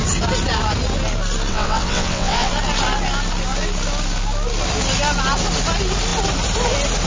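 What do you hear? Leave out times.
Steady low drone of a boat's engine underway.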